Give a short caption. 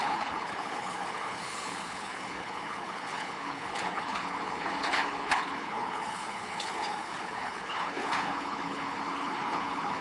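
Liebherr R950 demolition excavator's diesel engine and hydraulics running steadily while its demolition attachment breaks masonry, with brick and concrete rubble knocking and clattering down.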